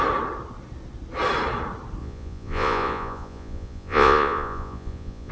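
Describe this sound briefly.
A man breathing hard under exertion while pressing dumbbells.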